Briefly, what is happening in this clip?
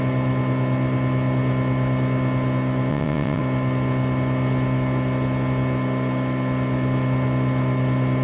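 Steady electrical mains hum, a buzz of several unchanging tones strongest low down, with faint hiss and no other sound.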